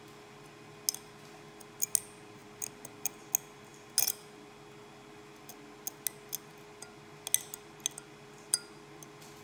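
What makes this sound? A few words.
dental explorer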